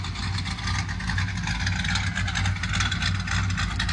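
Built 350 small-block V8 of a 1979 Chevy C10 pickup idling steadily, a low even drone from the engine and exhaust.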